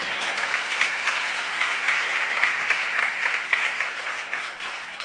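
A standing congregation applauding: many hands clapping together in a dense patter that fades out near the end.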